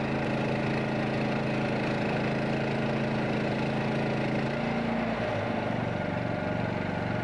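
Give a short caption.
Harbor Freight Predator 8750 inverter generator running steadily.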